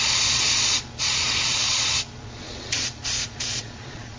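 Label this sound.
airbrush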